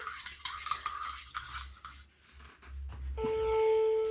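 Telephone ringing tone heard over a cordless phone's loudspeaker: one steady ring ends just after the start and the next begins about three and a half seconds in, the line ringing out and not yet answered. Between the rings, light knocks and rustling of handling and movement.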